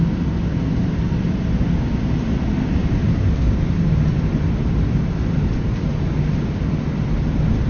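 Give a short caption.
Cabin noise inside a Chevrolet 4500 ARBOC Spirit of Freedom cutaway bus on the move: a steady low rumble of engine and road.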